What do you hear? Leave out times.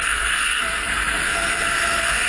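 Steady rushing of wind over the microphone, mixed with the sliding of skis over firm, hard-packed snow during a downhill run.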